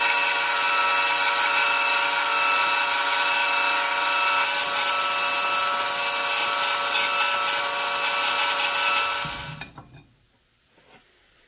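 AmeriBrade belt grinder running with a steady, many-toned motor whine, cutting in abruptly and stopping about ten seconds later.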